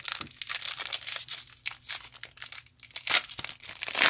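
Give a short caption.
A Pokémon Shining Fates booster pack's foil wrapper being torn open and crinkled by hand.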